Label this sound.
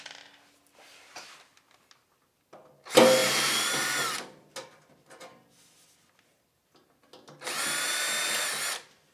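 drill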